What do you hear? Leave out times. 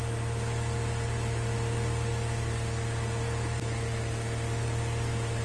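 Steady low electrical hum with hiss, as of a running kitchen appliance or fan.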